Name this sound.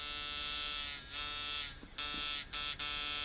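tattoo machine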